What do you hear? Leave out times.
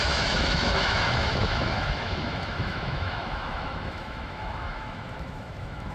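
Air Canada Boeing 787 jet engines at take-off power as the airliner rolls down the runway and climbs away. A steady whine slowly falls in pitch as it passes.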